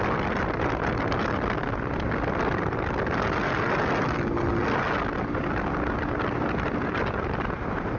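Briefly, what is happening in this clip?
Bajaj Pulsar NS200 with a custom exhaust being ridden: its single-cylinder engine runs under way, steady and loud, largely buried under wind rush on the microphone, with the engine note faintly shifting in pitch.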